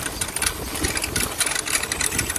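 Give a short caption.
Folding bicycle rattling and clicking rapidly as it rolls over a rough concrete path.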